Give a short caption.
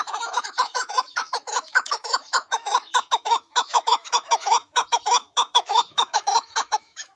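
Chukar partridge calling.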